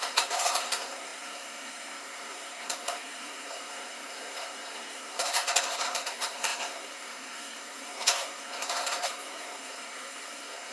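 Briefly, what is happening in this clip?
Soapstone scratching along a steel pipe in short strokes, with light knocks of metal on the steel table.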